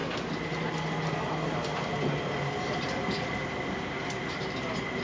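Inside a moving MIA Mover car, a rubber-tyred automated airport people mover, running along its elevated guideway: a steady running rumble with a thin steady whine and scattered light clicks and rattles.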